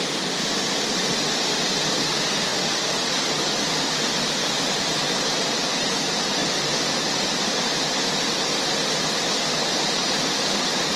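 Small waterfall spilling from a culvert into a stream pool: a steady, even rush of falling water.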